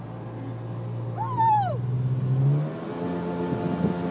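Motorboat engine running and speeding up under the load of a towed tube, its note climbing from about three seconds in. A short rising-and-falling cry sounds about one and a half seconds in.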